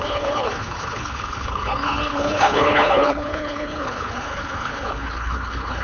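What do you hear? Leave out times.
Bus diesel engines running at a bus stand, with voices calling out over them.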